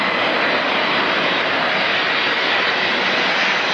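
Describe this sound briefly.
Boeing 747's four jet engines on final approach with landing gear down, passing low overhead.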